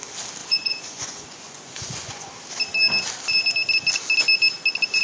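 Piezo speaker on a microwave motion sensor beeping high-pitched: one short beep about a second in, then a fast run of broken beeps from about three seconds in. The beeping is the sign that the sensor is detecting movement.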